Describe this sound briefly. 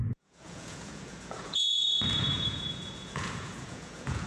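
Several basketballs being dribbled on a hardwood gym floor, the bounces echoing in the large hall.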